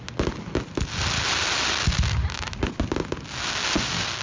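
Fireworks display: a rapid, irregular series of sharp bangs from aerial shells launching and bursting, with two longer stretches of crackling hiss in between.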